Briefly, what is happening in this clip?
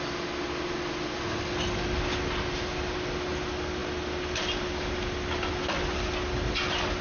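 BNSF work train of gondola cars loaded with backhoes rolling slowly past, with a steady hum and low rumble and a series of sharp clanks and knocks from the cars.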